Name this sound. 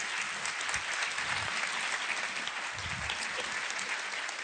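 applause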